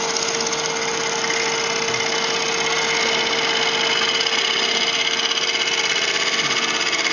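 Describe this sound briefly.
Carbide negative-rake scraper cutting the inside of a spinning epoxy-resin-and-hardwood bowl on a wood lathe, a steady hissing scrape as shavings fly off.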